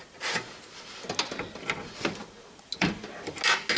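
SATA data cable being plugged in inside a PC case: scattered small clicks and scrapes of plastic connector and cable against the board and metal chassis, with a quick run of sharper clicks near the end.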